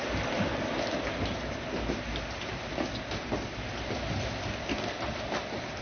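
Falling wet snow pattering steadily: many small ticks over a soft hiss.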